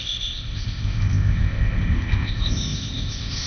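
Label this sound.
kart tyres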